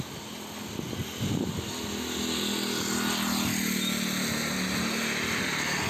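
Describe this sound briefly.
A motor vehicle engine running steadily.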